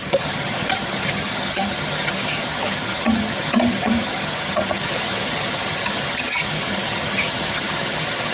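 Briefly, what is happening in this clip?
Irregular sharp knocks and clicks of bamboo being cut and handled.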